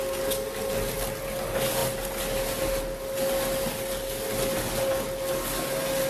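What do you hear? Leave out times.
Twin-shaft industrial shredder tearing up rubber tires: a steady machine whine over continuous grinding and crunching, with a few sharper knocks as the rotor teeth bite.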